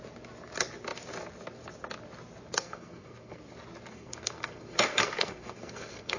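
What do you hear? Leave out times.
Plastic dog-treat bag crinkling as hands dig treats out of it.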